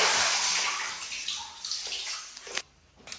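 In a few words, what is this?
water splashing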